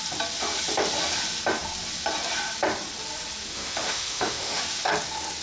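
Shredded cabbage, onion, capsicum and carrot sizzling in melted butter in a non-stick pan, stirred with a plastic slotted spatula that scrapes and knocks against the pan about once a second.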